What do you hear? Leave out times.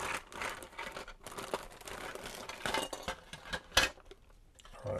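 Clear plastic parts bag crinkling and rustling as plastic model-kit parts are handled and pulled out.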